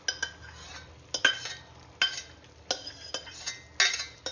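Steel ladle scraping and knocking inside a stainless steel pot as thick cooked khichdi is scooped out of it. About seven sharp metallic scrapes come at an irregular pace, each with a brief ring.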